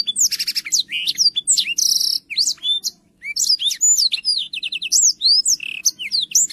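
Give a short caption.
Black-throated canary singing long runs of fast, high, sliding chirping notes.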